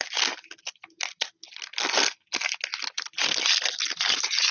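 Foil wrapper of a 2021 Panini Mosaic football card pack being torn open and crinkled as the cards are pulled out: a run of short crackles, then a longer crinkle near the end.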